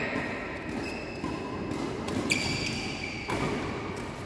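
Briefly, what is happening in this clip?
Badminton rally: rackets striking the shuttlecock in sharp hits, with players' footfalls on the court floor, echoing in a large hall; voices in the background.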